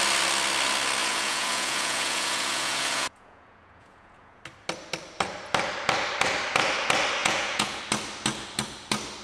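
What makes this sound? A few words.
rotary hammer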